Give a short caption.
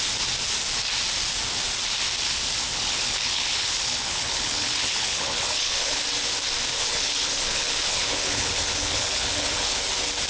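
Water spraying from a hose.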